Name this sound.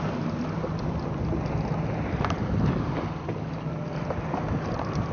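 whale blow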